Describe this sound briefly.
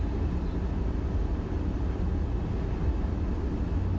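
Car cabin road noise at highway speed: a steady low rumble of engine and tyres.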